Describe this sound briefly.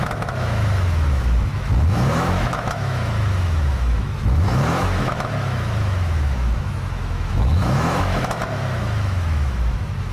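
Porsche 718 Boxster S turbocharged flat-four engine revved through its exhaust with the valve open.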